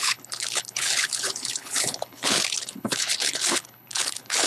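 Clear plastic bag crinkling and rustling in a run of uneven bursts as gloved hands lift a bagged jersey out of a cardboard box.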